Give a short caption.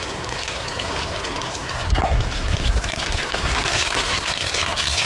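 Heavy rain pouring down and splashing on a wet surface: a dense, steady hiss of drops.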